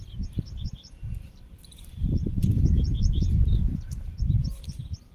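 Small birds chirping in quick, repeated short high notes, over a low rumble of wind buffeting the microphone that is heaviest from about halfway through until near the end.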